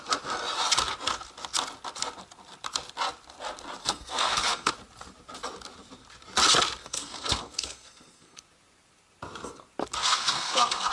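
Clear plastic packaging crinkling and crackling as it is handled and pulled apart: a rigid blister tray and a thin plastic bag. It comes in irregular spells, loudest about six and a half seconds in, then goes quiet for about a second and a half before the rustling resumes.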